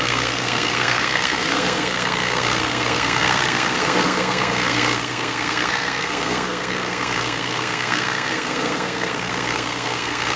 R. Vinte e Cinco de Junho, Cachoeira - BA, 44300-000, Brasil - Betoneira - Concrete Mixer
Betoneira (máquina de misturar concreto) na obra da rua Vinte e Cinco de Junho.
Concrete Mixer in the Vinte e Cinco de Junho street construction.